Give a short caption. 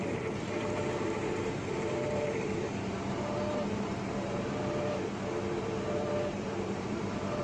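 Steady industrial machinery noise: a constant mechanical hum with a dense rushing noise and a few tones that pulse on and off in a repeating pattern.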